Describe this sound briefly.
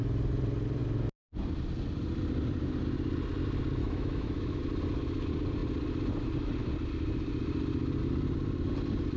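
Honda X-ADV's parallel-twin engine running steadily on the road, its pitch drifting gently with speed under a steady rush of noise.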